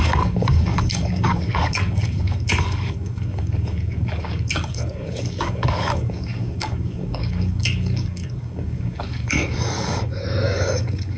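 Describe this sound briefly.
Close-miked chewing and slurping of instant noodles.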